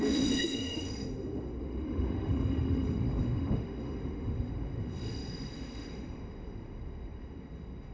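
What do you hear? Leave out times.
Passenger train running over a level crossing.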